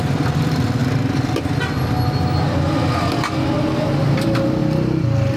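Street traffic close by: a steady low engine hum, with a few sharp clicks.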